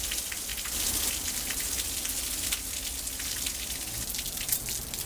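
Heavy rain pouring down: a steady hiss with many small drop ticks close by.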